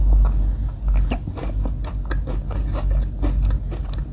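Close-up chewing of a mouthful of Ovomaltine Crunchy spread, with many small, irregular crunches from its crunchy malt pieces.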